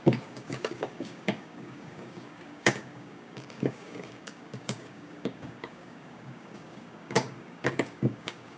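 Jigsaw puzzle pieces tapping and clicking against a tabletop as they are moved and pressed into place, in scattered irregular knocks, the loudest about two and a half seconds in and again about seven seconds in.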